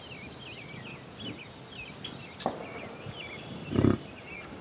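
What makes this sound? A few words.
bison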